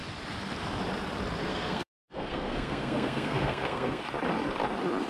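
Skis sliding and scraping over groomed snow, with wind on the camera microphone. The sound cuts out briefly about two seconds in, then the same steady snow-and-wind noise goes on as the skis slide up a T-bar drag-lift track.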